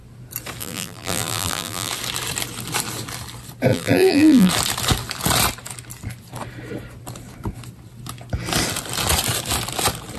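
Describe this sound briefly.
Clear plastic zip-top bag crinkling and rustling as jewelry is handled and sorted.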